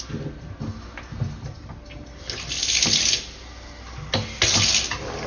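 Water from a garden hose running into a water punch bag through its filler opening: a few light knocks at first, then two loud hissing spurts about two and a half and four and a half seconds in, followed by a steady rush of water.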